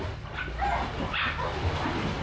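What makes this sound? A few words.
dog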